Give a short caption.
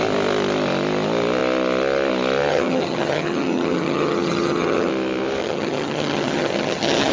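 Rally motorcycle engine running hard off-road, its revs rising and falling again and again as the rider shifts gears and rolls on and off the throttle, with wind noise on the onboard microphone.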